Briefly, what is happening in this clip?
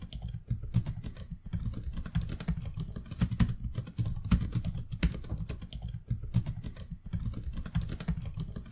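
Continuous typing on a computer keyboard.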